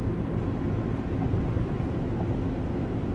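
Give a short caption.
Steady low road noise heard inside a car cruising on a freeway: tyre rumble and engine hum, even throughout.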